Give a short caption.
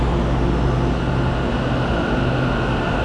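Taichung MRT Green Line metro train standing at a station platform, its equipment humming steadily.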